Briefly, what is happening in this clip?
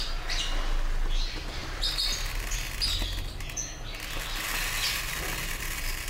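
Small birds chirping in short, scattered calls throughout.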